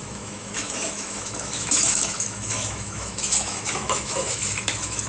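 Rice poured from a steel bowl into a large pot of boiling water: a pattering splash of grains into the water, with a few light clinks of steel on steel.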